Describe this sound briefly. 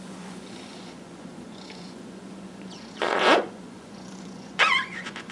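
A domestic cat purring steadily while being massaged.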